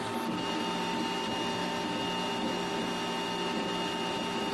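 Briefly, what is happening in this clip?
MakerGear M2 FDM 3D printer running a print.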